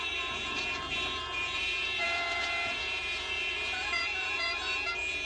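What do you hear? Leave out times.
A long line of stopped cars honking their horns together, several held horns of different pitches overlapping without a break: a traffic jam of impatient drivers.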